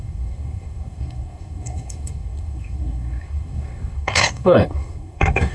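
Small metal clicks, then a sharp clink about four seconds in: a steel quick-change tool holder with its carbide tool is set down on a stone slab.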